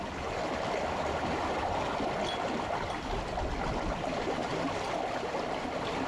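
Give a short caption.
Water rushing and splashing along the hull and in the stern wake of a sailboat under way downwind.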